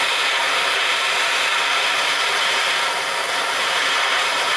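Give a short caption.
Bernzomatic plumber's gas blowtorch burning with a steady hiss, its flame heating a copper pipe joint for silver soldering.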